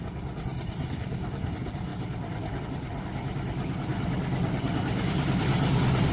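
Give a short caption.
A WDG-3A diesel locomotive hauling an express passenger train past at speed.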